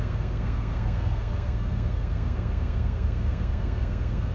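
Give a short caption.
Freightliner Cascadia semi-truck driving, heard from inside the cab: a steady low engine drone with road noise that does not change.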